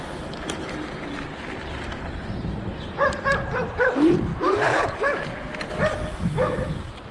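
A dog barking, a run of short barks starting a little past the middle, over a steady low rumble of wind noise.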